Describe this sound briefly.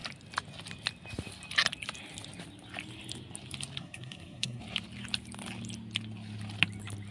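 Small songbirds chirping and trilling in repeated high phrases.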